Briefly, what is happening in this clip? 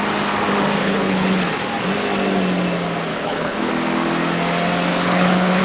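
Race car engine heard from inside the cockpit, at hard throttle with its pitch climbing through the gears. It drops sharply several times as the driver brakes and shifts down for corners.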